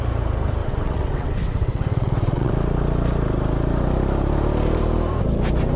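Motorcycle engine running steadily while riding at low city speed, heard from the rider's own bike; near the end the engine note starts to rise as it pulls harder.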